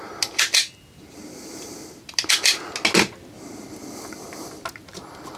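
Automatic wire stripper clamping and pulling the insulation off the ends of a twin red-and-black wire: two clusters of sharp clicks and snaps, about half a second in and again around two and a half seconds in.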